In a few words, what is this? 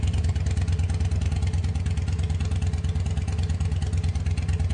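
motorcycle exhaust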